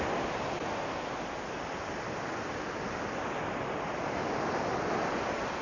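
Ocean surf breaking and washing up the sand: a steady rush of water that swells at the start and again about five seconds in.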